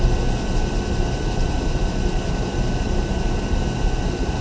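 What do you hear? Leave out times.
Pencil shading on paper, soft uneven rubbing strokes, over a steady low rumble of background noise.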